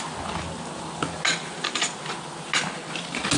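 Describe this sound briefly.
Ice axe picks and crampon points striking waterfall ice: a dozen or so irregular sharp knocks and clicks as the climber swings the tools and kicks in.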